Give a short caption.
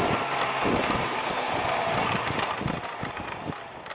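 Benelli TRK 502 motorcycle's parallel-twin engine and wind noise fading steadily as the bike slows down to a crawl in traffic, leaving only a faint low engine sound.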